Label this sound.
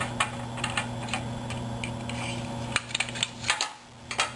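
parts handling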